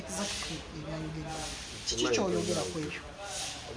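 Speech only: a person talking in conversation, words the recogniser did not write down.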